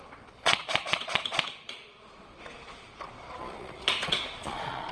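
Airsoft gunfire: a quick string of sharp snapping shots about a second in, then a couple more around four seconds in.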